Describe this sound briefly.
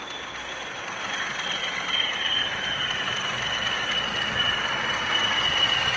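DCC sound-decoder engine sounds from a model Class 40 diesel passing with a train of coaches: a whine like an English Electric turbocharger whistle over the engine note.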